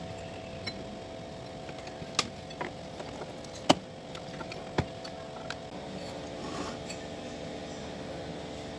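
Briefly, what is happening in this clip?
Irregular small clicks, taps and clinks of a screwdriver and metal parts as the power output transistor board of an electrosurgical unit is unscrewed and taken out.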